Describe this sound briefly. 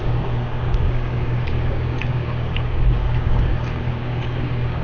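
Wet chewing and mouth clicks of someone eating ripe mango slices, scattered short sharp clicks over a steady low hum.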